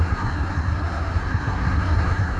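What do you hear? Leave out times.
Motorcycle cruising at steady highway speed, heard from a camera on the bike: a constant low engine drone mixed with wind and road noise.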